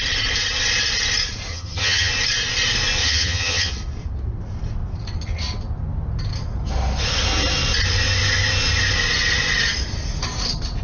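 Cordless drill spinning a small hone in the lifter bores of a small-block Chevy block, running in three bursts of two to three seconds, with a quieter pause of about three seconds before the last one.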